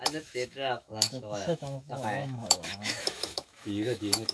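Pointed metal rods scratching and tapping on a stone slab as a design is engraved into a gravestone, a string of short scrapes and clicks, with people talking over it.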